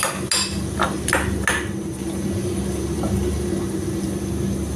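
Metal ladle clinking against a ceramic bowl while mashing soaked tamarind pulp, about six sharp knocks in the first two seconds. After that only a steady low hum remains.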